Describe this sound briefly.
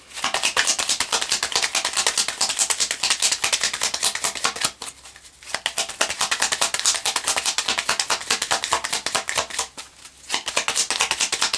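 A deck of Lenormand cards being shuffled by hand: quick runs of card flicks and rustles in four bouts.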